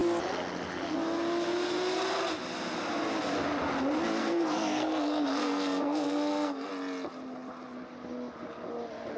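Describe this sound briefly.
A succession of rally cars driven hard through tight tarmac hairpins, engines revving up and dropping back with each gear change and lift.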